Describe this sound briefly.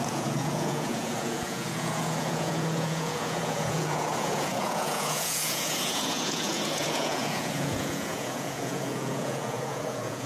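Hornby OO gauge Class 31 model diesel locomotive running on the layout: a steady electric motor hum and wheel noise on the rails.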